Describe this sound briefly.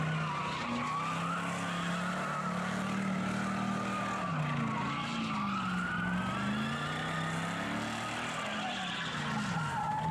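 Pontiac Trans Am doing donuts: continuous wavering tire squeal from the spinning rear tires over the V8 engine held at high revs, its pitch rising and falling again and again as the car circles.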